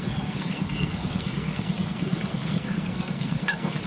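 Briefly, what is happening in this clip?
Goats grazing close by, tearing and cropping short grass in a run of small ticks and crunches over a steady low hum.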